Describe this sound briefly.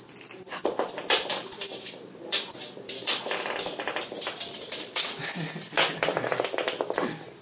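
A Hexbug Nano vibrating toy buzzing and rattling across a hardwood floor while a Maltese dog pounces on it, her claws clicking and scrabbling on the boards in many sharp clicks.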